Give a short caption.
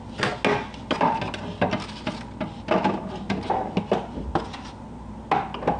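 Groceries being put away in a refrigerator: a run of irregular clicks, knocks and clinks of items set onto plastic shelves.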